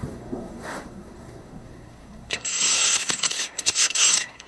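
Ratchet driving a chain-adjuster bolt into a dirt bike swingarm: a fast, high metallic ratcheting starting about two seconds in, in a few runs with short breaks, after faint clicks of the bolt being turned by hand.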